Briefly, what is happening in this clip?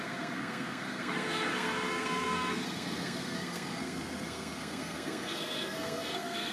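AgustaWestland AW109 Grand twin-turbine helicopter running on the ground with its rotor turning.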